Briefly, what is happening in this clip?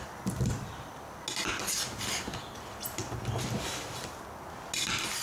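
Metal spatula scraping across a metal roasting pan and clinking against its rim as it turns and spreads parboiled potato chips coated in oil.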